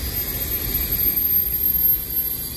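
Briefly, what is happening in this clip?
Loaded freight cars of a long mixed freight train rolling past at close range: a steady rumble of steel wheels on rail, with thin high-pitched wheel squeal over it.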